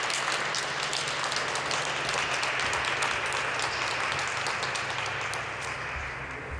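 Audience applauding after a recited poem, a dense clatter of many hands that dies away over the last second or two, over a steady low hum.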